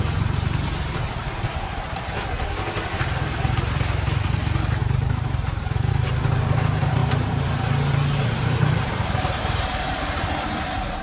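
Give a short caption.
Diesel engine of a loaded dump truck running as it drives along a dirt road.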